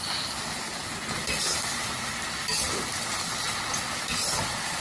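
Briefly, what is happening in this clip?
Chicken pieces in sauce sizzling in a metal wok while a metal spatula stirs them.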